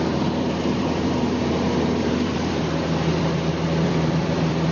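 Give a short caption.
Light plane's engine and propeller heard from inside the cabin: a loud, steady drone with a noisy rush.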